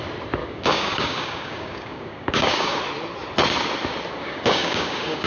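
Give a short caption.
Aerial fireworks going off.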